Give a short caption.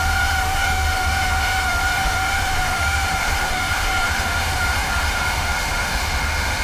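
Coaxial copter's counter-rotating propellers and brushless motors whining steadily in flight, the pitch wavering slightly.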